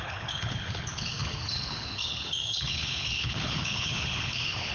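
Basketball dribbled on a hardwood gym floor, with many short, high-pitched sneaker squeaks as players cut and shuffle on the court.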